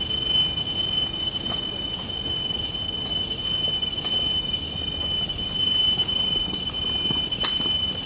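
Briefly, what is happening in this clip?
Cicadas calling in chorus: a loud, steady, high-pitched whine.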